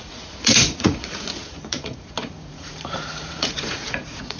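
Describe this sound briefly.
Irwin Quick-Grip bar clamps being worked by hand to release their pressure on a bush-pressing jig.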